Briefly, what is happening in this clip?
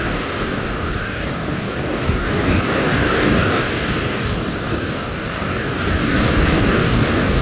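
Sea waves breaking and washing up a sandy beach.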